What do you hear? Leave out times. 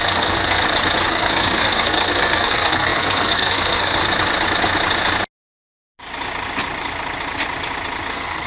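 Heavy Mercedes-Benz diesel trucks running at a steady idle.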